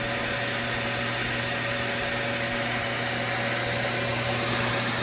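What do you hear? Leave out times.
Electric log set infrared heater's blower fan running: a faint, steady low hum over an even hiss.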